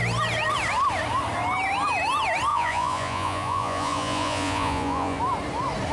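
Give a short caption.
Sirens of a passing police motorcycle escort.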